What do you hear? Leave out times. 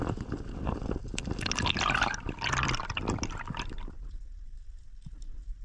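Water bubbling and gurgling, heard underwater.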